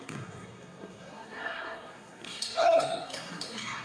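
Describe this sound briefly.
Basketball bouncing on a hardwood gym floor during a youth game, with indistinct voices of players and spectators echoing in the large hall.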